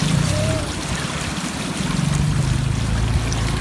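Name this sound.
water against boat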